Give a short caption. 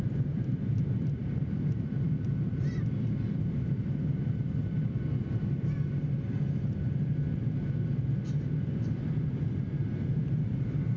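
Jet airliner's engines and rushing air heard from inside the passenger cabin during the climb after takeoff: a steady, loud low drone.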